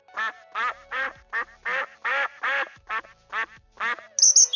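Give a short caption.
A cow mooing: two long, low moos with the pitch rising.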